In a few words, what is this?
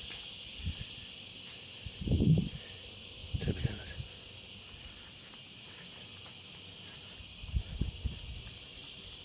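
insects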